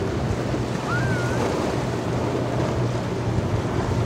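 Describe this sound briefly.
Boat engines droning steadily over a wash of surf and wind on the microphone.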